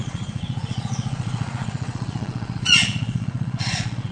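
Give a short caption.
Small birds chirping faintly over a steady low motor hum.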